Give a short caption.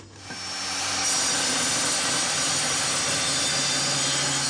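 Scattered knocks and rubs of the wooden crosscut sled being moved on its tracks.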